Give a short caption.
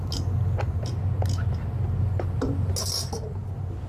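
Scattered clinks, taps and scrapes of steel cookware, a metal turner on a griddle and steel plates and bowls being handled.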